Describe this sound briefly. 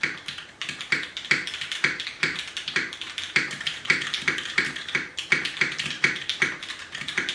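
Sessanta and Unikorn 60% mechanical keyboards typed on at the same time, one hand on each: a fast, continuous patter of keystrokes.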